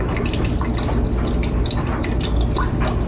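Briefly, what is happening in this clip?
White balsamic vinegar trickling and dripping from an upturned bottle's pour spout into a blender jar, faint and steady, with many small irregular drips.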